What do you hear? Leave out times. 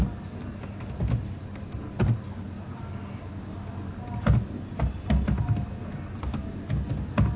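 Typing on a computer keyboard: irregular runs of key clicks with short pauses between words, over a low steady hum.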